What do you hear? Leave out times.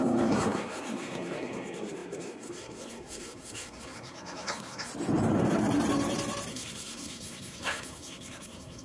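Hand-held abrasive block rubbed back and forth along a steel knife blade, grinding and polishing its face.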